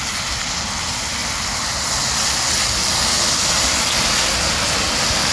Soundscapes > Urban
A bus passing the recorder in a roundabout. The sound of the bus engine and tires can be heard with sound of rain. Recorded on a Samsung Galaxy A54 5G. The recording was made during a windy and rainy afternoon in Tampere.